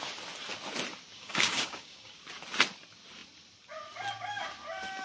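Dry leaves and twigs crunching and snapping as brush is pulled away by hand, with two sharp snaps standing out. About four seconds in, a rooster crows: several short pitched syllables ending in a falling note.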